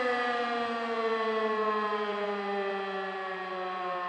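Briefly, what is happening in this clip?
E57 electric motor siren sounding the German fire-alarm signal. Its pitch falls as it winds down.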